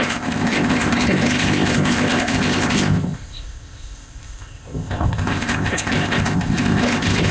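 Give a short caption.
Singer 111W152 industrial walking-foot, triple compound feed sewing machine stitching through leather in controlled bursts.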